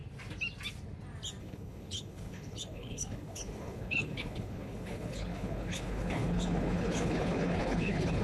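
Sooty-headed bulbul chicks giving short, high begging chirps. A passing motor vehicle swells up from about halfway through, is loudest near the end and then fades.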